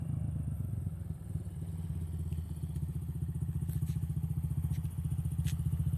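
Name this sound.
dirt bike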